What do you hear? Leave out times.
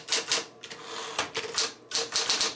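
A 1968 Sears Electric 12, a rebadged Smith-Corona electric typewriter, being typed on at a fast, steady pace: a dense run of sharp key and typebar strikes with a few brief pauses, over the steady hum of its running motor.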